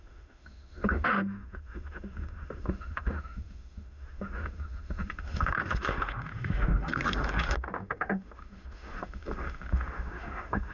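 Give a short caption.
Scuba diver entering the sea from a boat.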